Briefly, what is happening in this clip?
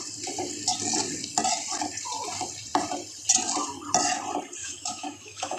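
Slotted spatula stirring and scraping chicken in oily masala in a metal pan, with irregular clinks against the pan over a wet frying sizzle. The chicken is being stirred steadily so the masala does not catch on the bottom.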